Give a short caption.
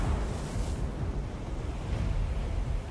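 Surf breaking and washing up a pebble beach in several swelling surges, under a constant low rumble of strong wind buffeting the microphone.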